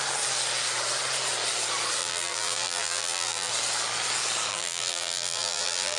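Diesel pulling tractor's engine running hard at full load while dragging a weight sled, loud and steady. Its pitch drops a step about five seconds in as the engine slows under the load.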